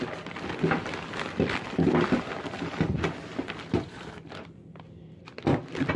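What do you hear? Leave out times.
Plastic bags around Bren gun parts crinkling and rustling as they are handled.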